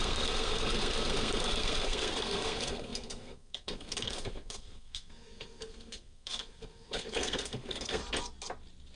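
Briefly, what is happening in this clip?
Bernina sewing machine stitching through fabric and foundation paper.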